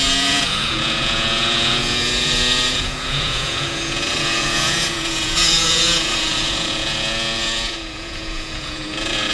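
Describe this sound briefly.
Dirt bike engines revving hard on the move, the pitch climbing through each gear and dropping at the shifts several times.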